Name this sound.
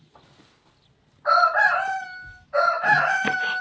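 rooster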